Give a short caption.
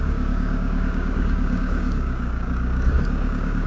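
Safari game-drive vehicle's engine running steadily as it drives slowly off-road through tall grass.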